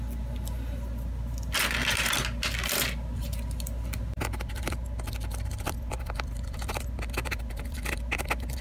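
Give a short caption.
Scattered small clicks and taps of a phone's plastic frame, back cover and parts being handled on a repair mat.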